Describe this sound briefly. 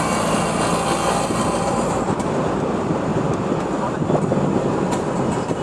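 Auto-rickshaw engine running steadily while riding, heard from inside the open cabin, with a steady engine hum under road and wind noise.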